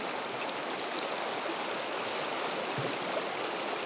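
Fast river current rushing over a shallow rocky riffle: a steady rush of water.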